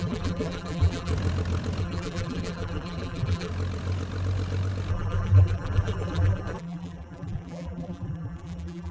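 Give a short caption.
De Havilland Dragon Rapide's six-cylinder inline piston engines running at low power with propellers turning, heard from inside the cabin while the biplane taxis on grass.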